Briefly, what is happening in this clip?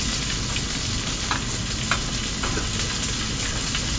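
Green pepper pieces and morning glory greens sizzling steadily on a hot tabletop griddle, with scattered pops and clicks.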